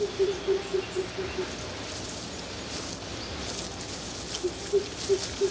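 A lemur feeding among leafy branches: quick rustling and small chewing clicks. Two runs of short, evenly pitched low pulses, a few a second, come near the start and again near the end.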